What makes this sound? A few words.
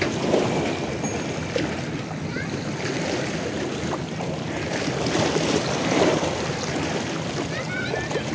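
lake waves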